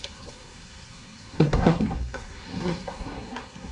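Knocks and clatter of kitchen things being handled, loudest in a sudden knock about one and a half seconds in, with a plastic chopping board being moved about.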